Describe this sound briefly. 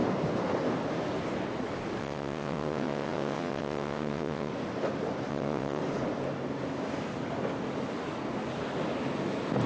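Rough surf breaking in waves, with wind buffeting the microphone.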